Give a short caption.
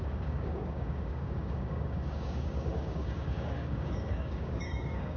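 Canadian Pacific GE diesel freight locomotives running as they roll slowly past close by, with a loud, steady low engine rumble.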